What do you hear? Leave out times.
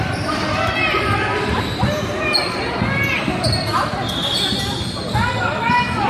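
Indoor basketball game sounds.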